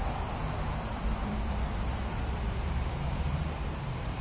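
Steady, high-pitched chirring of insects, swelling a little every second or so, over a low rumble.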